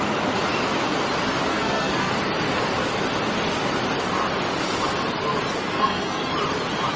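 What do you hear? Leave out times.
Steady wash of distant city traffic heard from high above the streets, a constant even hum with no single vehicle standing out.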